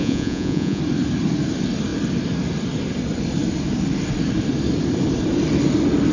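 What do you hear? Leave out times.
Beechcraft 1900 twin turboprop taxiing, its two Pratt & Whitney PT6A engines and propellers running at low power with a steady drone and hiss.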